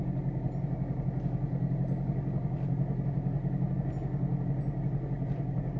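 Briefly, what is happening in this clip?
Boat's outboard motor running steadily at low speed, a constant low engine drone with a fast pulse.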